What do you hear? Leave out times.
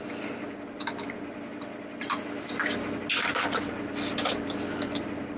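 Irregular clicks and light knocks of hard plastic parts and hand tools being handled: the plastic base shifted against the teacup mechanism and screwdrivers picked up off the work mat.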